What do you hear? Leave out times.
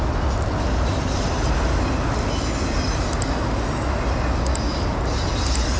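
Freight train of autorack cars rolling past close by: a steady, loud rumble of steel wheels on rail.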